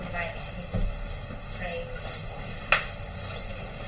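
Room sound in a hall with faint voices, a low bump about a second in and a single sharp click near three seconds.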